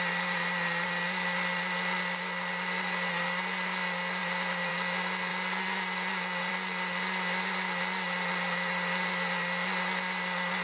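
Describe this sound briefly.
NT18 0.8 cc (0.049 cu in) two-stroke model glow engine running on nitro fuel with a high, steady whine.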